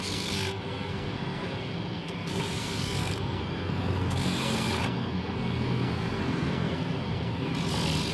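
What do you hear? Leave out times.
Electric coconut grater running with a steady motor hum while coconut halves are pressed against its spinning toothed head.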